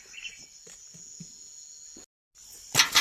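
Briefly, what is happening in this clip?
Insects chirring steadily in the background, with rustling leaves and a few sharp clicks as eggplants are snipped from the plants with scissors.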